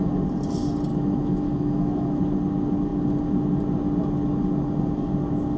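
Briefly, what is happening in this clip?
Steady cabin drone of an Airbus A310-325 taxiing, its twin jet engines at low taxi power, heard from inside the cabin: a constant rumble with a steady hum tone. A few faint clicks are heard at moments.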